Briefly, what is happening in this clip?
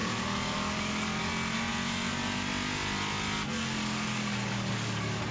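Plymouth Duster race car's engine at racing speed, heard from inside the cockpit. It climbs in pitch as the car accelerates down each straight and drops off as the driver lifts into the turns, several times over.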